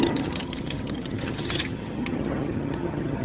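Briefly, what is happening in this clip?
Outdoor street ambience: a steady low rumble of traffic with scattered clicks and rustles.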